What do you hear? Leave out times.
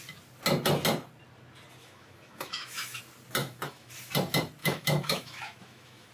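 Metal ladle knocking and scraping against a wok during stir-frying: a run of sharp, irregular clacks.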